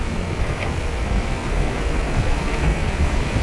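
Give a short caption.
Wind buffeting the microphone of a treetop nest camera: a loud, steady rushing with a deep rumble underneath.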